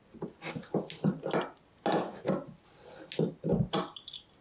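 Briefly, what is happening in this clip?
Metal clicks and clanks of an antique Whitman & Barnes monkey wrench being handled and worked by hand.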